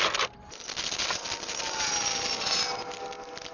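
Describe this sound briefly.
Stiff masking paper crinkling and rustling as hands press and tuck it into a steel wheel around the taped center cap.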